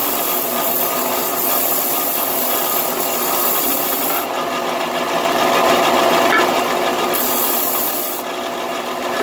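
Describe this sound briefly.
Bench-top belt and disc sander running steadily, with the rasping hiss of a wooden block pressed against the sanding disc to grind a notch in its edge.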